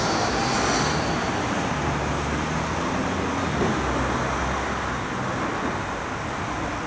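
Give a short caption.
Steady low rumble of distant vehicle noise.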